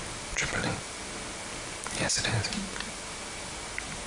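A quiet pause in close-miked whispering: a faint sharp click about half a second in, then a soft breathy mouth sound a little past two seconds.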